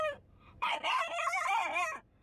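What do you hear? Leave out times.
French bulldog howling in a run of long, wavering, yodel-like cries with short breaks between them, the sound of a dog upset at being left while its owner is away.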